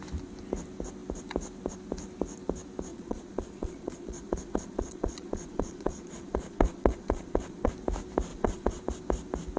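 Oil pastel rubbing on drawing paper in quick, even colouring strokes, about four to five a second, heaviest around six and a half seconds in.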